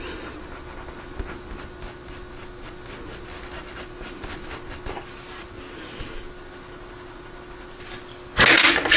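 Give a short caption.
Coloured pencil scratching softly on paper in many short strokes, shading around a drawn eye, over a faint steady hum.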